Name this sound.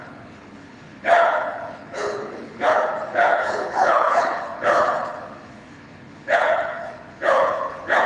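dog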